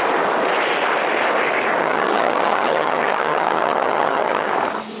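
Loud steady rush of wind and water on a speedboat running at speed, buffeting the microphone. It eases suddenly about five seconds in.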